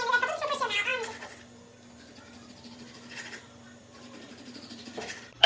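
A woman's wordless, high-pitched vocalising with a wavering pitch for about a second and a half, then quiet with a faint steady hum, and a sharp click near the end.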